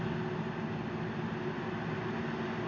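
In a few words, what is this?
fire hose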